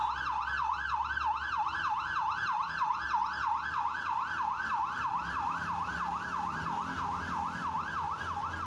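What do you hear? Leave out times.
Fire service ambulance siren in a fast yelp.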